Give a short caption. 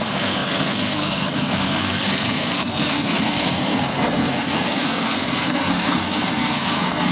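Small battery-powered electric motor and gear mechanism of an antique coin-operated moving model locomotive running steadily. A few clicks come first.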